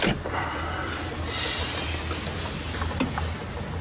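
Belongings in plastic bags being handled: a few sharp knocks and clatter at the start, a rustle of plastic about one and a half seconds in, and one more sharp knock a little past three seconds, over a low steady hum.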